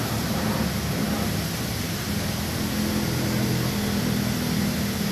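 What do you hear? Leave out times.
Car-wash pressure washer running: a steady hiss of water spray over a low motor hum.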